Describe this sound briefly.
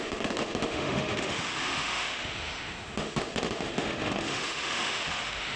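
Fireworks going off overhead: a dense, continuous crackle from glittering bursts, punctuated by sharp bangs.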